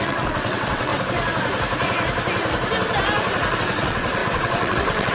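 Engine of a trackless road train running as it rolls along at walking pace, with the chatter of a crowd walking beside it.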